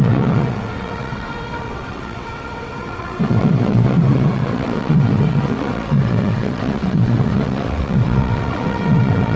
Nengren St., Xindian Dist., New Taipei City - Pipe Band
Pipe Band, High School pipe band practice
Zoom H4n + Rode NT4